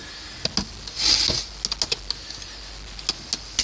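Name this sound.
cat claws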